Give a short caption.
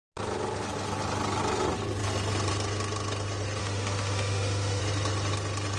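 Metal lathe running with a steady hum as it spins an aluminium bar being centre-drilled from the tailstock.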